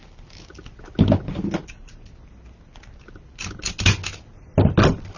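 Deco mesh crinkling and rustling in short irregular bursts as it is handled and pushed into the wreath frame, with a sharp click about four seconds in.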